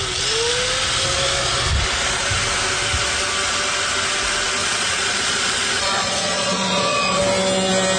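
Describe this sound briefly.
Electric angle grinder running.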